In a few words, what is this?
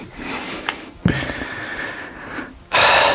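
breath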